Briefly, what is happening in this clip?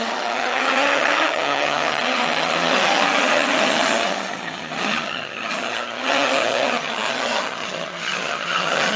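Two drift cars, a dark green BMW E36 sedan and a blue car, sliding in tandem. Their engines rev hard, the pitch climbing and falling again and again as the drivers work the throttle, over a steady tyre squeal from the slides.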